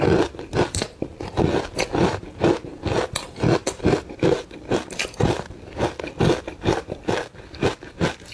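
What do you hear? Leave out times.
Ice cubes coated in matcha powder being bitten and chewed close to a clip-on microphone: crunching and cracking of ice, many crunches in quick succession.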